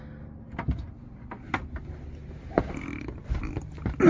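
Light clicks and knocks of clear plastic tubing and fittings being handled, over a faint steady low hum. Near the end comes a brief loud low grunt that falls in pitch.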